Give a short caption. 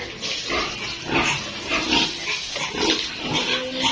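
Pigs grunting, many short calls following closely one after another and overlapping.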